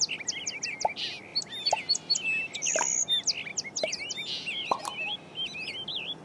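Birds chirping and calling, many quick high-pitched chirps overlapping one another.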